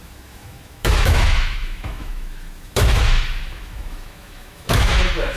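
Loud heavy thuds echoing in a large hall, three of them about two seconds apart, the first one doubled.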